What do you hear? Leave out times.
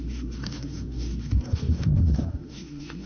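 Soft rustling and fine clicking of yarn and a crochet hook being worked, over a steady low hum.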